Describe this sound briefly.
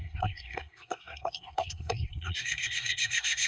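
Low rubbing and scuffing with a series of sharp clicks.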